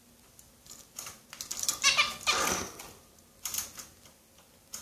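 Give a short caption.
Irregular clicking and tapping from a small animal moving around a wire cage and picking at seed in a plastic feeder, with a few quick rattling runs of clicks.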